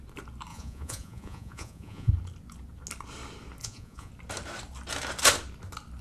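A person chewing a mouthful of Philly cheesesteak in a crisp pita wrap, with small crunches and wet mouth clicks. There is a single dull thump about two seconds in, and a louder burst of crunching or breath near six seconds.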